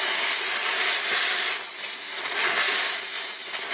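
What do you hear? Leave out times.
Oxy-fuel torch flame hissing steadily as it heats rusted exhaust flange studs to break their rust bond, with a few brief dips as the flame is moved.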